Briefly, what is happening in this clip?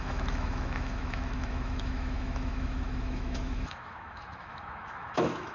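Jeep Wrangler engine running steadily.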